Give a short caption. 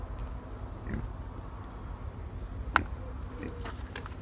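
Pigs grazing, giving a few short, soft grunts.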